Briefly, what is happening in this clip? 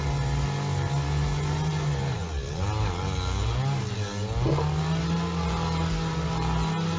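Gas engine of a two-man earth auger running hard as it drills.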